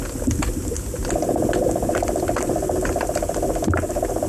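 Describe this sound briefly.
Underwater ambience in shallow harbour water: a muffled low rush of moving water with frequent small crackling clicks scattered throughout.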